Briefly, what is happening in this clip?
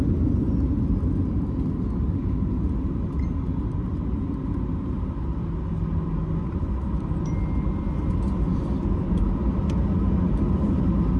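Airliner cabin noise during the landing rollout, heard from a window seat.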